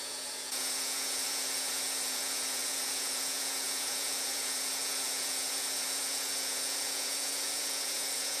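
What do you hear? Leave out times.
High-speed tool-post grinder, a small rotary tool with a grinding wheel mounted on the lathe, running with a steady high whine as it grinds a 1045 steel eccentric shaft turning in the lathe.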